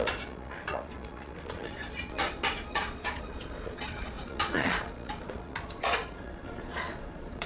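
Steel spoons clinking and scraping against stainless steel plates as two people eat fast, in irregular strokes. The longest, loudest sound comes about four and a half seconds in, and a sharp clink about a second and a half later.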